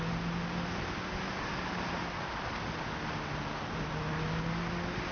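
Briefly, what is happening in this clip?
Heavy wind and road noise on a motorcycle-mounted camera at speed, with the motorcycle engine underneath, its note rising again and again as it pulls up through the revs and drops back.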